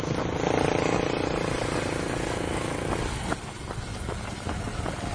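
A vehicle engine runs steadily for about three seconds and then drops away. After that, runners' footsteps strike a dirt path as short, separate thuds.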